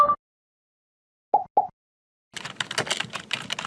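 Rapid computer-keyboard typing, a dense run of key clicks starting about halfway through. Before it come a short two-note blip at the start and two soft clicks a little after a second and a half.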